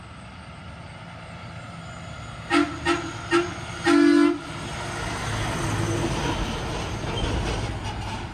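Semi truck's air horn blown three times briefly and then once longer. The truck's diesel engine and tyres then grow louder as it passes close by, easing off near the end.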